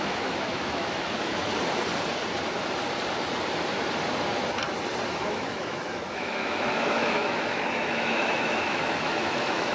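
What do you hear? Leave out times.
Wizz Air Airbus A321neo's Pratt & Whitney PW1100G geared-turbofan engines at taxi power as it lines up: a steady rushing noise.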